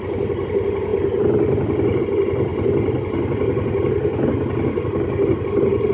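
Honda Pioneer 1000-5 side-by-side's twin-cylinder engine running steadily while driving along a dirt trail, with drivetrain and tyre noise, heard from inside the open cab.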